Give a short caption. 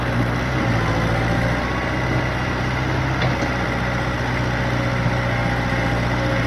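A Kobelco SK03 excavator's diesel engine running steadily while the machine works its bucket through rubble and roots. A few sharp knocks and clunks sound over it.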